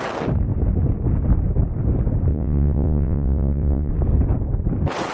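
Wind rushing over the microphone of a phone filming from a moving motorcycle: a heavy, steady low rumble. A brighter hiss-like noise sits at the very start and cuts back in sharply about four and a half seconds in.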